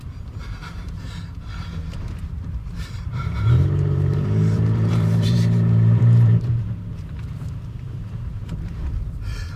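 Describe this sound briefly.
Steady low rumble of a car driving, heard from inside the cabin, with scattered light clicks.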